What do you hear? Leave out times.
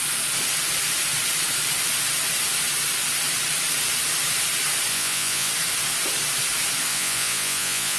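Raw ground beef patty with sliced onion pressed into it sizzling on a preheated electric griddle.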